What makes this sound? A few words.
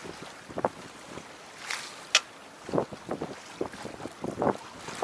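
boat hull lapping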